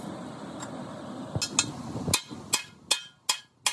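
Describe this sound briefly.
Stick (arc) welding crackle on a steel truck axle housing.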